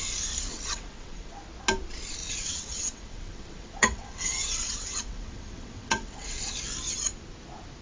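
Chef's knife being stropped on a whetstone, one light stroke at a time on alternating sides: four strokes about two seconds apart, each a short click as the blade meets the stone followed by a hissing scrape about a second long. The light stropping strokes are deburring the edge.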